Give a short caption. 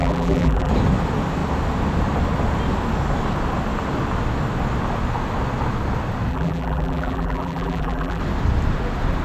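Road traffic on a city street heard from a moving bicycle: a steady rumble of passing cars.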